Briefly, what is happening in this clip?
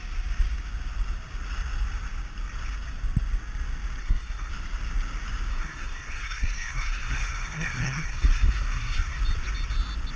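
Skis running and scraping over packed snow on a downhill run, with wind buffeting the action camera's microphone as an uneven low rumble.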